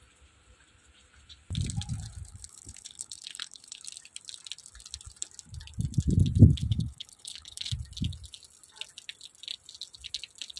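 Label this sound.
rain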